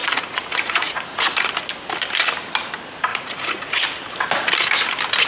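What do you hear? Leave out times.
Irregular sharp clicks and short bursts of light clattering, like small hard objects knocking together, coming in quick clusters.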